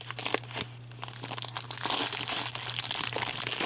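Foil trading-card pack wrapper crinkling as gloved hands handle it, in uneven bursts that grow denser and louder from about one and a half seconds in.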